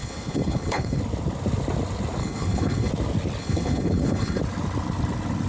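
Wind buffeting the microphone as a gusty, uneven low rumble, with a sharp click about half a second in. A steady low hum starts near the end.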